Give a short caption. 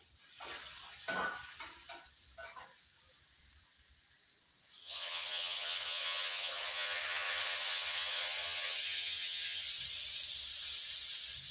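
Spatula knocking and scraping in a wok.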